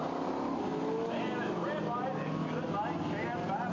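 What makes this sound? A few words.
race car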